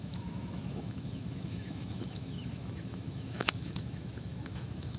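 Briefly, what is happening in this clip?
Birds chirping with short, quick calls over a steady outdoor background, mixed with the handling noise of a cast net being gathered up by hand.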